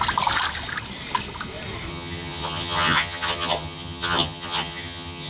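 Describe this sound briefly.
Boston Terrier splashing and lapping at the water of a plastic kiddie pool with its muzzle, in several short irregular bursts, with water dripping.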